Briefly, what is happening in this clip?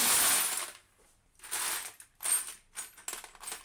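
Assorted metal screws, bolts and small fittings clattering as they are tipped out of a jar onto a plastic tray.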